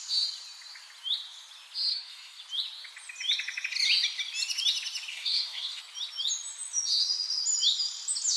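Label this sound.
songbird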